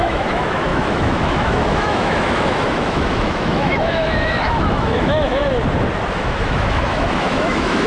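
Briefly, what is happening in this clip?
Ocean surf washing and breaking around the legs in shallow water, a steady rushing, with wind on the microphone.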